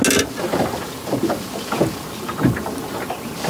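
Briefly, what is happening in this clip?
Scattered clicks and knocks of fishing tackle being handled in a jon boat as a rod is rebaited.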